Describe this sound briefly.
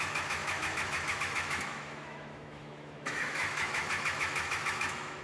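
Starter motor cranking a carbureted Toyota four-cylinder petrol engine in two bursts.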